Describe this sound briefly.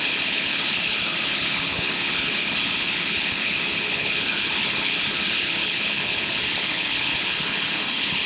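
Automatic gantry cutting machine's circular saw blade cutting, a loud, steady, hissing whine that holds unbroken throughout.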